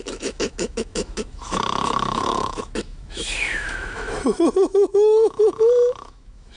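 A person doing a comic pretend snore: a rattling snore, a long breath in, a falling whistle on the way out, then a wavering voiced snore.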